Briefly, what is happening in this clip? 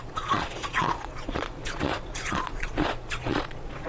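Ice cubes being bitten and crunched in the mouth: a run of sharp, crisp crunches one after another.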